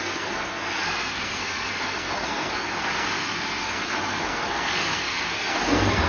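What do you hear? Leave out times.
Single-disc rotary scrubber working a soapy, foam-covered carpet: the spinning brush gives a steady wet scrubbing noise.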